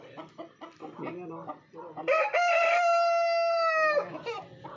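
A rooster crowing once, loud: a short broken opening, then a long held note of nearly two seconds that drops slightly as it ends.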